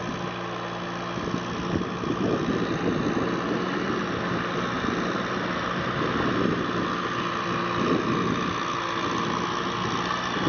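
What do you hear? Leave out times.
Kubota M6040SU tractor's four-cylinder diesel engine running steadily under load while pulling a rotary cultivator through wet paddy mud.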